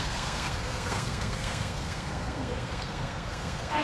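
Steady low rumble of wind buffeting the microphone, with faint voices in the background.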